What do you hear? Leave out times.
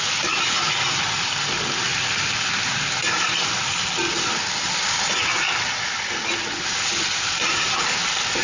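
Chicken and jackfruit pieces frying in a cast-iron kadai with a steady sizzle.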